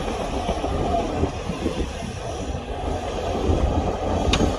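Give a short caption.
Heavy diesel earthmoving machinery running steadily with a low rumble.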